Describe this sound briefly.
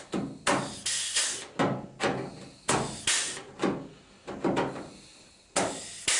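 Pneumatic air flange tool crimping the steel edge of a cut-out in a 1957 Chevy Bel Air body panel.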